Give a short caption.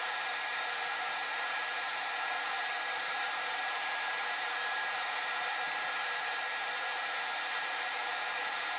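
Steady, even whir of a wood lathe running with the turned handle spinning, with a steady high tone over it.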